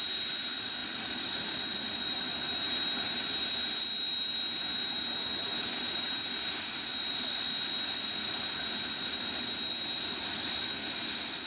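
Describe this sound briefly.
Kawasaki T-4 jet trainers' twin turbofan engines running at ground idle, a steady loud rush with several high-pitched whining tones held throughout.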